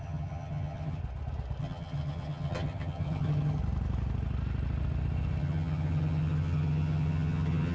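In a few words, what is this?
motorcycle engine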